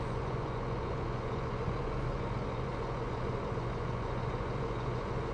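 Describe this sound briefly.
Crawler bulldozer's diesel engine running steadily, a constant drone that holds the same pitch and level throughout.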